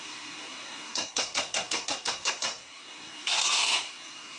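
A steel ladle tapped quickly against the rim of a steel cooking pot, about ten sharp metal taps in a row, followed a second later by a brief half-second burst of noise.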